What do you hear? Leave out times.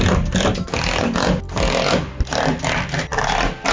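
Cordless drill driving screws into a plastic shed roof panel, in a run of short, uneven bursts.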